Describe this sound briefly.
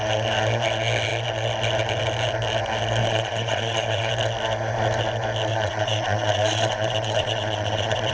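Blade 350 QX quadcopter's brushless motors and propellers running in flight, heard up close from the camera mounted on it: a loud, steady drone made of several tones that shift slightly in pitch as the throttle changes.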